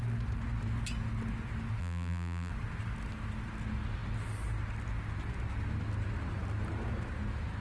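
Steady outdoor background hum with a light hiss, and a single sharp click about half a second in.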